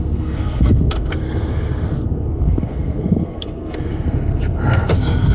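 Ram 3500's 6.7-litre Cummins diesel idling, a steady low rumble heard inside the cab, with a few soft clicks as dash controls are pressed.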